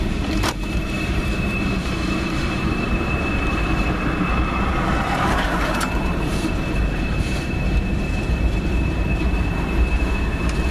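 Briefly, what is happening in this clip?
Freight train of railroad tank cars rolling steadily past, a continuous rumble of wheels on rail.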